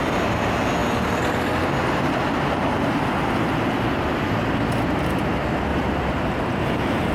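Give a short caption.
Steady city traffic noise: cars and vans passing on a busy multi-lane road, engines and tyres in a continuous din, with the murmur of people on the street.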